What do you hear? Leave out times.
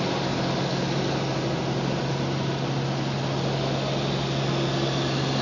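A vehicle engine running with a steady low hum.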